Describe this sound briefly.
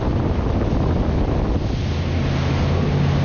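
Motorboat engine running steadily while towing, with wind buffeting the microphone and water rushing.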